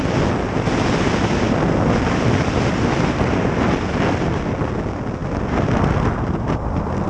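Heavy wind rushing over the microphone of a camera on a moving snowmobile, with the snowmobile's engine running underneath.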